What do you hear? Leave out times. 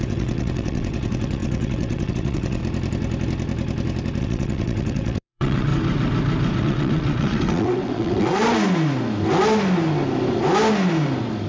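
1991 Yamaha FZR1000's inline-four engine idling steadily.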